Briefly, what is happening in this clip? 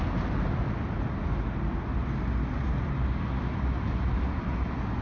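Street traffic noise: cars running along the road.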